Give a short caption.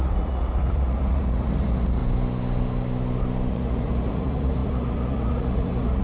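Motorcycle engine pulling steadily on the move, with wind rumbling low on the microphone.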